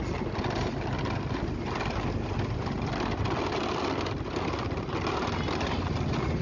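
A small vehicle engine running steadily at low speed, among street traffic.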